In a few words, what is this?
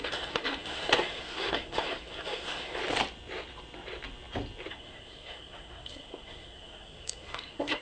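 chewing chips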